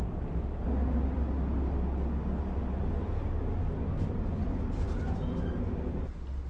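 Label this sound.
ship deck rumble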